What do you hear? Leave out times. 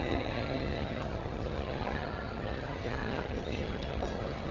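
A loud, steady low rumble with indistinct voices behind it and a few scattered knocks.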